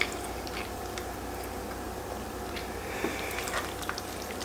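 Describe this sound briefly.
Close-up eating sounds of a person chewing and slurping fettuccine alfredo: many small wet mouth clicks, with the occasional clink of a fork and wooden spoon in the pan, over a faint steady hum.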